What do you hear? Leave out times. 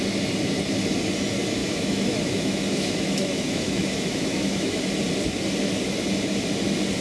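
Cabin noise inside a Boeing 757-300 taxiing after landing.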